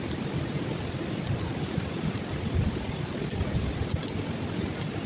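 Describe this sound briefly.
Open wood fire crackling, with a few scattered sharp pops, over a steady low rumble.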